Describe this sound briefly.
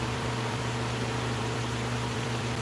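A fan motor running, a steady low electric hum with a buzz above it and a soft hiss.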